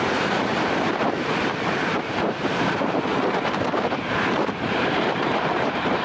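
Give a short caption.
Jet engines of a Ryanair Boeing 737 on final approach, a whine that grows louder and is loudest as the plane passes low overhead.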